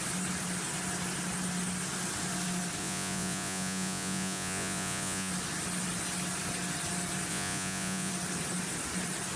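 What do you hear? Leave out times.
A DP–WR-85 plastic film recycling line with shredder and pelletizer running steadily: a loud, even machine drone with a strong low hum and a fainter higher tone that comes and goes.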